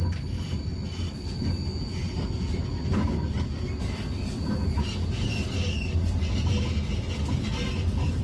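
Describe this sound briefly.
Vienna tram running steadily, heard from inside the passenger car: a continuous low rumble of the car and its wheels on the rails.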